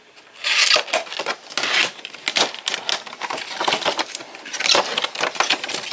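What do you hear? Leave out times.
Cardboard retail box being handled and opened by hand. A few scattered taps and rustles come first.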